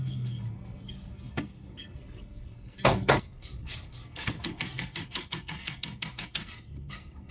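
Metal hammer-and-punch work on a Suzuki Ravi steering box's top cover ring: a couple of heavier knocks about two and a half seconds in, then a run of light, quick metal taps, about five a second, as the ring is tapped round.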